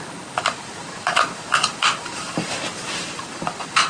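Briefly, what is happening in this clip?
Scattered light plastic clicks and taps as USB-C cable plugs are pushed into the ports of a Treedix USB cable tester and the small plastic tester is handled.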